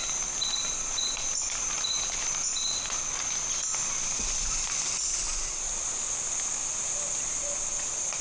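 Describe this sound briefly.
Insect chorus of crickets and katydids in summer woodland: a steady high-pitched buzzing.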